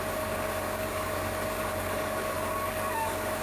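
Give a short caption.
Mobile crane's diesel engine running steadily with a constant hum while it lowers a steel cofferdam.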